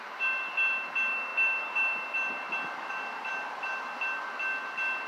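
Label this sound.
crossing bell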